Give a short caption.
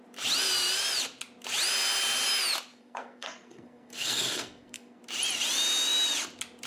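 Steel parts of a steady rest clinking and knocking as they are handled and tightened with a wrench.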